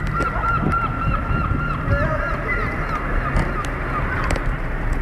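Steady rumble of a tyre rolling over paving slabs, with a quick run of short, repeated, high chirping calls through the first half.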